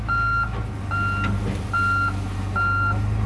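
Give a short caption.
Crawler bulldozer backing up.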